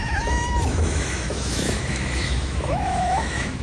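Kitten mewing twice: a thin, high mew about a second long near the start and a shorter one about three seconds in.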